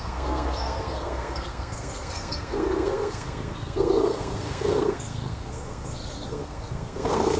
Pirovac, Ulica Augusta Cesarca, Kroatien - Purring cat
The neighbours tomcat purring, scratching on a wooden door, some birds, a car passing by, neighbours cleaning their terrasse